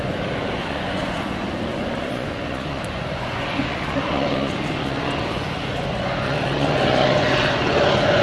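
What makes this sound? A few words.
propeller aircraft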